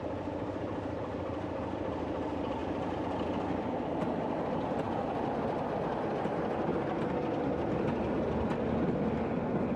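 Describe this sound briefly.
A diesel-hauled passenger train passing close by, led by a Class 33 locomotive whose engine is working as it pulls out.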